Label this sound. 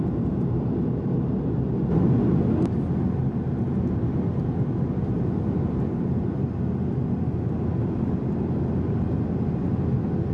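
airliner cabin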